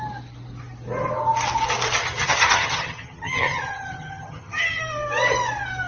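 Several hungry domestic cats meowing for food, about five drawn-out meows falling in pitch, two of them overlapping near the end. A stretch of rasping noise comes in the middle, the loudest part.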